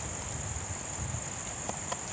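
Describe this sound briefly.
Field insects trilling high and steady.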